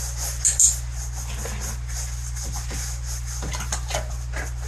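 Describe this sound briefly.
Scattered soft taps and rustles of hands handling small items and a dog shifting about close by.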